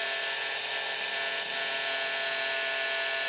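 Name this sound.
angle grinder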